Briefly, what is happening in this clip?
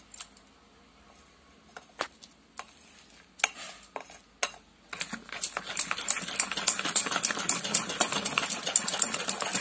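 A spoon beating thick urad dal batter in a bowl, scraping through the batter and clicking against the bowl's sides.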